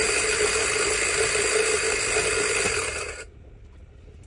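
Electric coffee grinder running steadily under load, grinding a mix of seeds and grains including oily sesame seeds, which it struggles with a little. The motor switches off abruptly about three and a half seconds in.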